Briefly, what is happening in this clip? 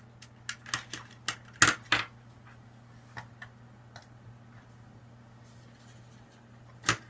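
Sharp clicks and small clattering knocks.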